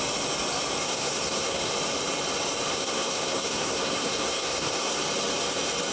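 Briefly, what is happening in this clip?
Steady rushing noise of a kiln being fired, its burners running hard, with a hiss on top.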